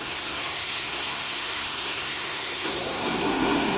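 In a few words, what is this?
vapor blaster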